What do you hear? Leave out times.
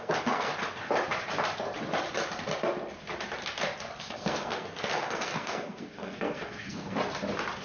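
A litter of five-week-old Rhodesian Ridgeback puppies scrambling over a vinyl tile floor: a dense, constant patter of small claws clicking and tapping on the tiles, with occasional puppy whimpers.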